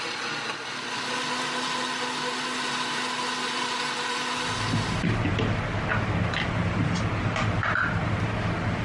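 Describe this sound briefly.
Countertop blender motor running as it blends berries and milk into a smoothie.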